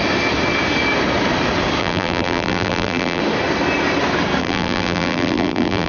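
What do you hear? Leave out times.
Freight train led by GE Dash 9 diesel locomotives (C40-9W and C40-9) sounding its horn.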